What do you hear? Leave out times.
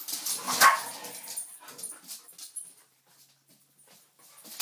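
Chihuahua growling low and breaking into several loud snarling barks.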